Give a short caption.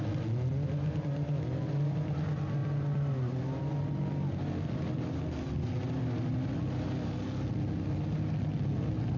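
Several demolition derby trucks, vans and SUVs revving their engines up and down as they manoeuvre and ram one another.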